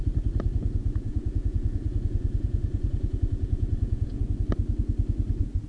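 Dirt bike engine idling steadily, its even firing pulses running on, with two short clicks, one about half a second in and another near the end.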